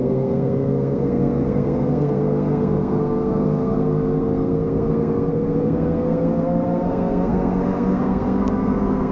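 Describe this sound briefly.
Kawasaki ZX-25R's 250 cc inline-four engine running under way, heard from on board over low wind rumble.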